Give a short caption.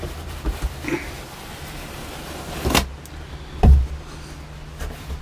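A large cardboard box lid being slid off and set aside.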